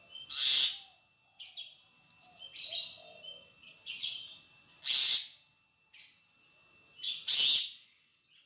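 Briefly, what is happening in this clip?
Javan myna calls from a bird-trapping lure recording: a fast, uneven string of short harsh chirps and whistles.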